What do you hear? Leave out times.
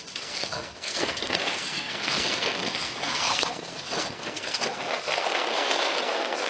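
Strong, gusty wind buffeting the microphone, with footsteps crunching in snow.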